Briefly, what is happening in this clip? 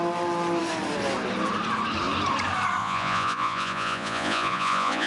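Drift cars sliding sideways, their engines revving up and down hard over the screech of spinning tyres.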